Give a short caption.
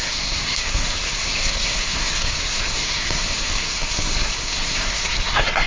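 Steady rush of a rocky stream's rapids.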